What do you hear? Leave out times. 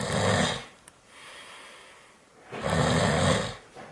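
A man snoring.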